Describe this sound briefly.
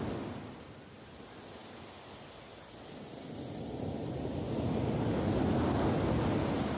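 Small surf breaking and washing up a sand beach: two long swells of rushing water.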